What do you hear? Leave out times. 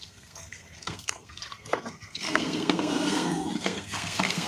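Indian cobra hissing in long exhalations.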